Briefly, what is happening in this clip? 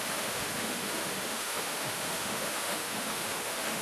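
Steady, unbroken rush of falling water, with a waterfall's constant hiss.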